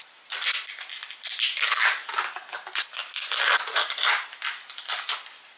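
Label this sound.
packaging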